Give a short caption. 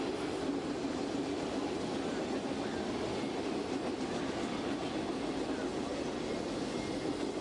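Long freight train of autorack cars rolling past: a steady, loud rolling noise of steel wheels on rail, with faint thin high-pitched wheel squeal over it.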